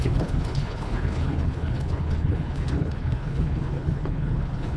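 A boat's engine drones steadily and low while trolling, with a few faint ticks over it.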